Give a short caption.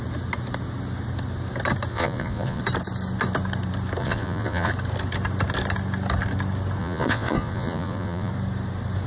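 Small clicks and metallic rattles of a die-cast model front-loader garbage truck being worked by hand, its lift arms and toy dumpster clinking, with several louder rattles scattered through. A steady low hum sits underneath.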